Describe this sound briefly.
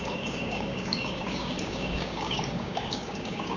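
Water trickling, splashing and dripping steadily in a small home aquarium, from thin waterfall streams pouring into the tank and air bubbles rising.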